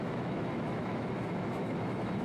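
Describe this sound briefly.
Steady running noise of an E4 Series double-decker Shinkansen travelling at speed, heard inside its deck vestibule: a dense, even rumble with a faint steady high tone over it.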